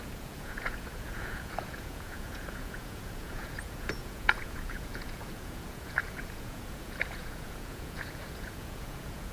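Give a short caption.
Irregular small water splashes and sharp wet clicks as a hooked bream thrashes at the surface beside a kayak and is scooped up in a landing net.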